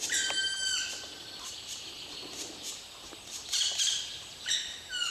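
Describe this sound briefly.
Woodpecker nestling calling from inside its tree nest hole.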